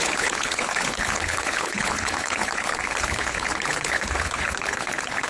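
A large crowd applauding, many hands clapping at once in a dense, steady mass.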